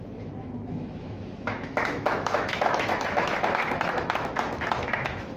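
A small group of people applauding, starting a little under two seconds in and dying away just before the end.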